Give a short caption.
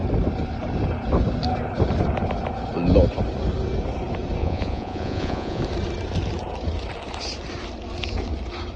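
Outdoor street noise picked up by a handheld phone: wind rumbling on the microphone over a steady vehicle engine hum.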